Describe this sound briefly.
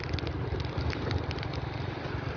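Motorbike riding: the engine running and wind rushing over the microphone, a steady low rumble.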